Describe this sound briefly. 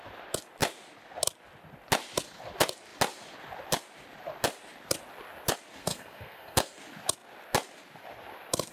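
Total FX 'Blue Boy' multi-shot firework firing a rapid string of shots into the air.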